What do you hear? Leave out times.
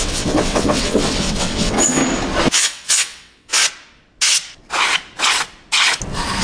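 Scrubbing on the black plastic case of a Macintosh TV.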